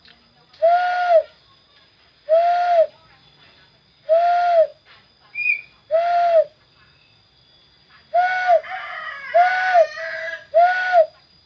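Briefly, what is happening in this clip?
A man's cupped-hand call imitating a dove, the kuter geni.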